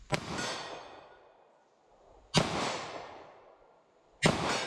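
Three shots from a 2-inch Taurus 905 snub-nose revolver in 9mm firing Federal Hydra-Shok 124-grain hollow points, spaced about two seconds apart. Each shot is a sharp crack that trails off in a long echo.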